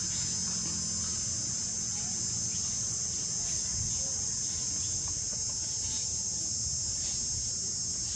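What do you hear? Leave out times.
Steady, high-pitched insect chorus droning without a break, over a low rumble.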